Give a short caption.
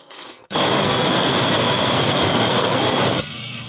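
A few short scraping strokes of a metal rod on the adjustable wrench's parts.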